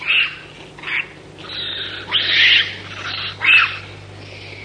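Monkey squealing: a run of about seven short, high-pitched calls, a few of them falling in pitch, over a steady low hum.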